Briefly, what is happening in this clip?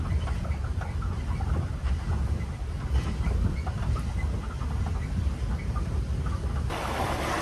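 Open safari jeep driving: a low engine and tyre rumble with wind rushing over the microphone.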